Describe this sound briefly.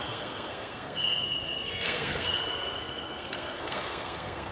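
Sneakers squeaking on a wooden sports-hall floor during badminton play, several short high squeaks, with a few sharp clicks of rackets striking the shuttlecock.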